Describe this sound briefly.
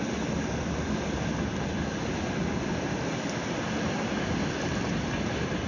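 Freight train wagons (tank cars and hopper cars) rolling past: a steady noise of steel wheels on rail.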